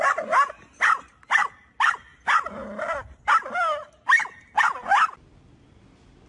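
Small dog barking in a rapid series of short, sharp yaps, about two a second, that stop about four and a half seconds in.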